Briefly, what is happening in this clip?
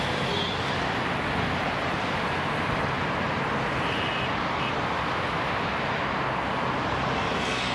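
Steady roar of busy highway traffic heard from a moving bicycle, with a couple of faint short horn toots.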